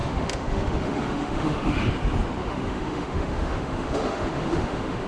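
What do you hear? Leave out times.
Steady, fairly loud low rumbling noise with no speech, like wind buffeting the recording microphone.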